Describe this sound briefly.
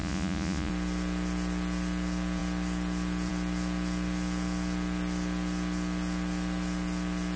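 Steady electrical hum with a constant hiss and nothing else: no sound from the pictured scene is heard.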